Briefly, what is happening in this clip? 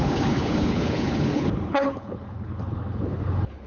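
Train horns cut together from several clips. First a train runs through a station, loud and noisy.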